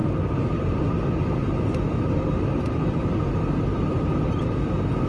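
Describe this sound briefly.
Steady cabin noise inside an Airbus A320 descending on approach with flaps extended: a loud, even rumble of engines and airflow with a steady whine over it.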